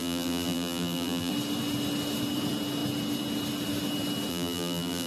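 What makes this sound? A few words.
gas forge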